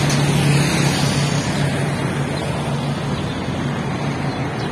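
A motor vehicle's engine running with a steady low hum, slightly louder in the first second, under a broad wash of street noise.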